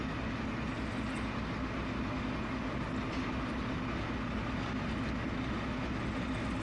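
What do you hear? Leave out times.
TGM4 diesel-hydraulic shunting locomotive running slowly along the track toward the listener, its engine rumble growing steadily louder.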